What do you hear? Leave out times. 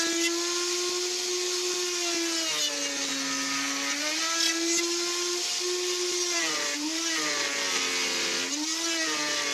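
Handheld plunge router with a bearing-guided trimming cutter, extended almost as far as it will go, running and cutting timber along a template; its pitch sags and recovers over and over as the cutter bites.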